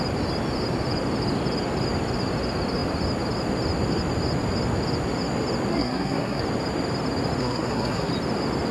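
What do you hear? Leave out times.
Steady chorus of insects: a fast, even pulsing high trill with a thinner, higher whine above it, over a low, even background rumble.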